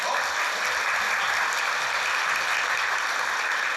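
An audience applauding: steady, dense clapping with no break.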